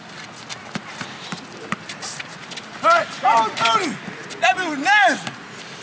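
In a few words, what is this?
voices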